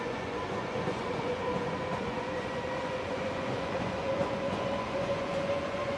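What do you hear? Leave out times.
NS VIRM double-deck electric intercity train pulling away, its traction motors giving a whine that climbs slowly in pitch as it gathers speed, over the rumble of its wheels on the rails.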